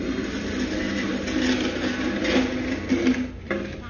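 A small motor running steadily with a slightly wavering pitch, fading out shortly before the end.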